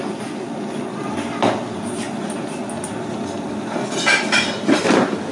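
Kitchen clatter over a steady background hum: one sharp knock about one and a half seconds in, then a short run of clinks and knocks near the end.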